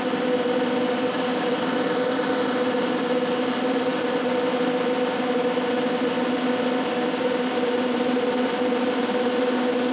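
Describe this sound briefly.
Metal lathe running steadily under power feed while the turning tool cuts along a steel tube: a constant gear hum with a steady whine, over the hiss of the cut. The cut runs without chatter.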